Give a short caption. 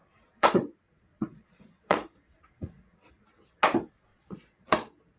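Hockey stick knocking a ball down and striking the floor: a string of sharp, irregularly spaced knocks.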